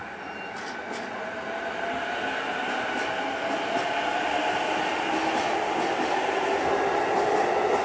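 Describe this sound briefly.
Keiyo Line stainless commuter electric train running past on elevated track, its motor whine climbing slowly in pitch as it speeds up, over the rolling noise of wheels on the rails.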